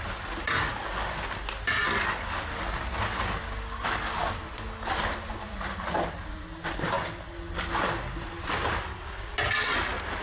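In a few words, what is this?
spatula and wok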